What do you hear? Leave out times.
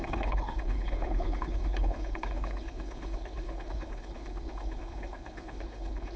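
Wind buffeting and road rumble picked up by a bike-mounted action camera on a mountain bike riding a paved road.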